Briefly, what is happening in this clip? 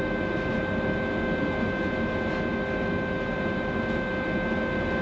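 The Silja Symphony cruise ferry's engines and ventilation heard across the harbour: a steady hum with several held tones over an even rumble as the ship gets under way.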